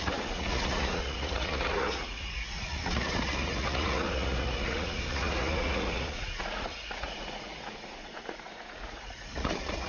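Propain Tyee mountain bike ridden fast over dirt: tyres rolling, frame and chain rattling, and wind buffeting the camera microphone. The noise drops for about three seconds as the bike goes over the jump, then a sudden loud thud comes with the landing near the end.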